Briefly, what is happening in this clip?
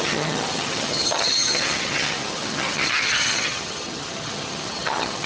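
Automatic band-saw line for frozen blocks running in a repeating cycle.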